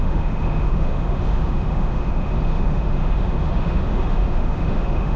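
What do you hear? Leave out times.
Cab noise of a MAN NL283 Lion's City city bus at steady cruising speed: engine hum and road noise with a steady tone.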